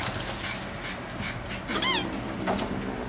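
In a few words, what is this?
kitten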